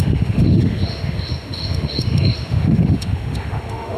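A bird chirping repeatedly in the background, two to three short high chirps a second, over uneven low rumbling noise.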